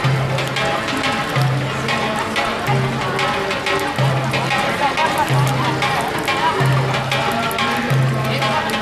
Köln, Deutschland - Straßenmusiker
Türkisch klingende Straßenmusiker. / Turkish sounding buskers.